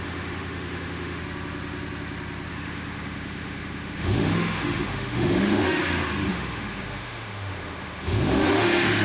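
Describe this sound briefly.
1998 Ford Expedition V8 idling through a new full Magnaflow exhaust with a 3-inch tailpipe.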